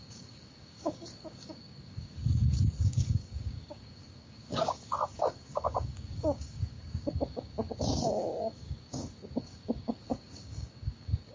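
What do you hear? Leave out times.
Free-ranging hens clucking softly and intermittently as they forage close by, among many short sharp clicks from their beaks pecking at the ground.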